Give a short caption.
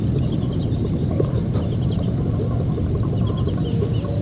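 Birds chirping, short repeated calls scattered through, over a steady low rumble.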